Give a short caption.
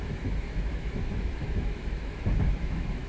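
Running noise heard inside an 81-765.2 metro passenger car travelling at speed: a loud, steady rumble of wheels on rail.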